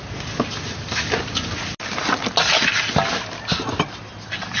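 Hands handling raw pork offal in a stainless steel bowl, rubbing it with salt to clean it: scattered soft wet squelches and light taps against the metal.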